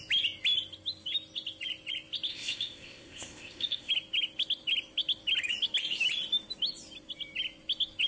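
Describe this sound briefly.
Caged ruby-throated bulbul (kutilang emas) singing.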